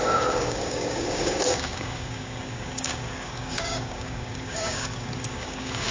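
Sony CCD-TR71 8mm camcorder's tape mechanism whirring briefly and stopping with a click under two seconds in, followed by scattered button clicks and small mechanical clunks as the camcorder is switched from recording to playback.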